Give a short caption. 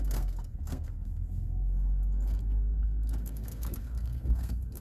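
Hand-handling sounds at a car dashboard.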